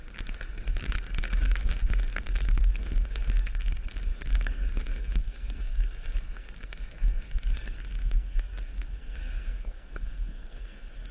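Snowboard sliding and scraping over snow, a continuous crackling hiss with many small clicks, under a low rumble of wind buffeting the camera's microphone. A single sharp knock sounds about two and a half seconds in.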